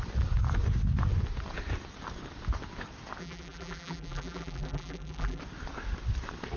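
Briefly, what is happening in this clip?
Footsteps of a person walking along a pavement, with a few low rumbling bursts along the way.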